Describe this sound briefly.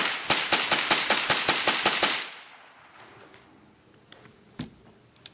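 Belt-fed .22 LR rimfire conversion on an AR-15 firing full-auto: a short burst of about seven shots.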